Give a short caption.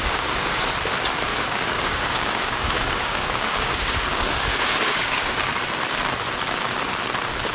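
Heavy rain falling on a wet paved road and its surroundings: a steady, even hiss of downpour.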